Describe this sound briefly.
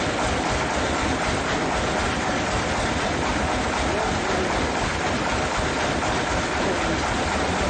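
Band sawmill machinery running steadily: a loud, even mechanical noise with no breaks. Workers' voices are faintly audible over it.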